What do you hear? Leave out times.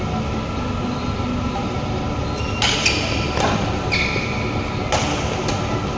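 Badminton rally.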